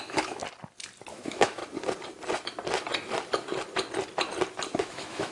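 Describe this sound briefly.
Close-miked chewing of mouthfuls of rice and Korean side dishes: dense, rapid wet mouth clicks with a few brief pauses, and chopsticks and a spoon clinking against the dishes now and then.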